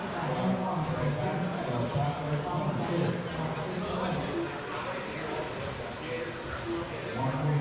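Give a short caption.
High-pitched whine of several 1/10-scale electric RC touring cars with 21.5-turn brushless motors. The whine glides up and down over and over as the cars accelerate and brake around the track. Voices run underneath.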